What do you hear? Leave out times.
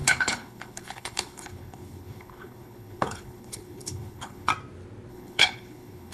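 Handling and opening a shrink-wrapped trading card box: plastic wrap tearing and crinkling, a box cutter slitting the packaging, and the box and card cases clicking and rustling in the hands.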